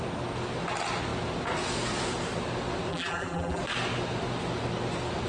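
Steady hum of a shop fan or air-conditioning unit, with four short scuffs or knocks on the concrete floor, the first the loudest.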